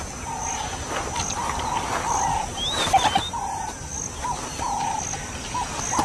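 Wild animal calls: a short call repeats about once a second, and a brief sharp squeak cuts in about two and a half seconds in.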